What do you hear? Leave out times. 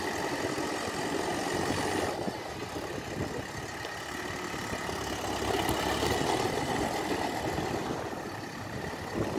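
New Holland T5060 tractor's diesel engine running as the tractor drives slowly around, its loudness swelling and easing a few times.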